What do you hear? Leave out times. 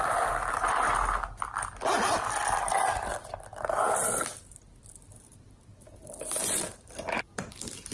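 Hands pressing, stretching and folding slime loaded with foam beads, glitter and sprinkles, making crackling, crunching handling sounds.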